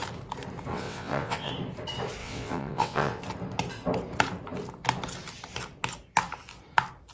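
A fork stirring and mashing a moist grated beetroot and egg mixture in a plastic tub, with irregular light clicks and scrapes of the fork against the plastic.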